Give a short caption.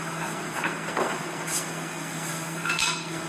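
Steady low hum in a garage workshop.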